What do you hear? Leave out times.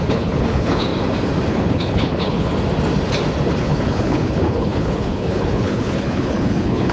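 Freight cars rolling past on curved track: a steady rumble of steel wheels on rail with occasional clicks.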